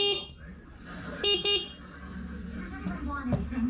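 Vehicle horn tooting in two quick double beeps, the second pair about a second and a half after the first.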